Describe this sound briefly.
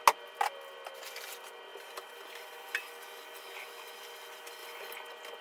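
Dishes and kitchen items being handled at a sink and dishwasher: scattered sharp clicks, knocks and light clatter throughout, over a steady hum.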